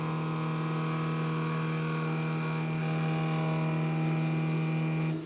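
CNC milling machine's axis motors feeding the table slowly during a Mach3 probing move, the homemade contact probe travelling toward the wall of a bearing's inner race: a steady hum with several even tones that cuts off near the end as the move stops.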